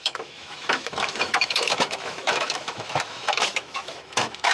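Close, irregular knocks, clicks and rustling as a driver in a fire suit and gloves climbs out of a dragster's cockpit, his suit and gear brushing and bumping against the cockpit right by the microphone.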